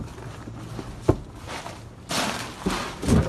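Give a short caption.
Steps shuffling and crunching through dry leaf and straw bedding.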